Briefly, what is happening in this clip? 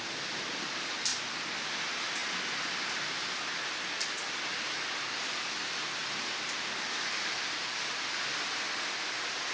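Heavy thunderstorm rain falling steadily, an even hiss with a few sharp ticks of drops striking close by.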